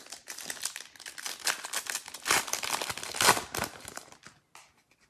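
Foil wrapper of a Panini Select football card pack crinkling and tearing as it is opened by hand and the cards are pulled out. The crackling stops about a second before the end.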